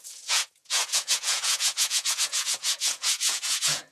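Rapid scraping of something rubbed back and forth on a rough stone or concrete surface: two slower strokes, then a fast even run of about seven strokes a second that stops shortly before the end.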